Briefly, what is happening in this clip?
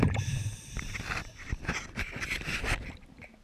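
A scuba diver breathing underwater through a regulator.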